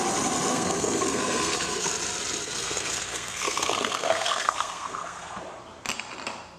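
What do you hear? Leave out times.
Crane Plumbing urinal flushing: a loud rush of water that starts suddenly.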